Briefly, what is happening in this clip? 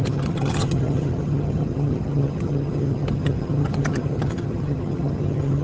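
Steady low hum of an open-front refrigerated display case's cooling machinery, with a few faint clicks.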